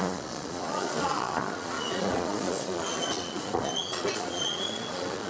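Busy fish-market din: a constant dense mix of background voices and clattering, with several short high squeaks around two and a half to three and a half seconds in.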